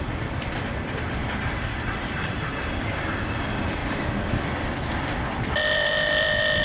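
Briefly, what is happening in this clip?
Freight cars loaded with truck trailers rolling past close by, a steady rumble of wheels on rail.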